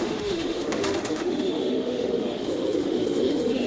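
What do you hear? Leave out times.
A loft full of domestic pigeons cooing continuously, many low coos overlapping.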